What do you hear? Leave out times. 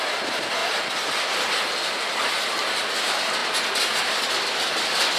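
Freight train rolling past, its wheels clattering over the rail joints.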